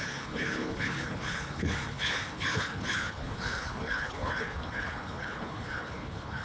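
A bird giving a long run of repeated harsh calls, about two or three a second, loudest around two and a half seconds in and fading away near the end. One sharp knock comes a little over one and a half seconds in.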